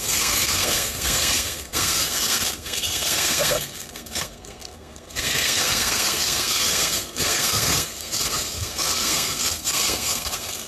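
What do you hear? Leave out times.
Clear plastic bag rustling and crinkling as raw halved pig heads are handled and pulled out of it.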